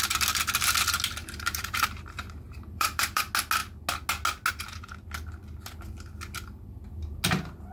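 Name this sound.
toys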